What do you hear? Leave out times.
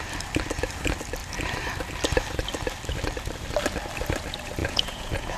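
Water trickling and dripping, with many small irregular drop-like plinks.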